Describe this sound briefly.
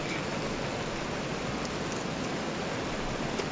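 Steady rush of flowing river water, with a few faint ticks over it.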